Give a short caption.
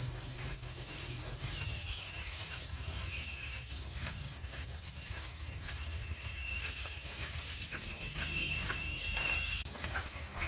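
Insect chorus: a loud, continuous high-pitched trill that pulses rapidly.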